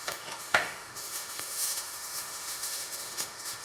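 Clear plastic bag crinkling and rustling as a small TV box wrapped in it is picked up and handled, with a sharp tap about three quarters of a second in.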